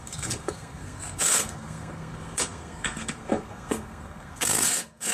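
Cordless impact driver run in short bursts on engine-cover bolts, once about one and a half seconds in and again around four and a half seconds in, where the loudest burst is followed by a shorter one. A few light clicks of tool and metal fall in between.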